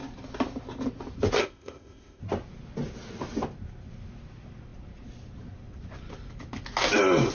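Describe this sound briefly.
Handling of cardboard trading-card boxes on a table: scattered light taps and knocks as a box lid is closed and boxes are stacked and set down.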